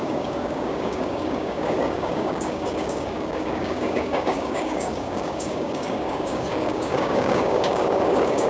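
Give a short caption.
Argo Parahyangan passenger train running at speed, heard from inside the coach: a steady rumble of wheels on rails with scattered clicks and knocks over the track.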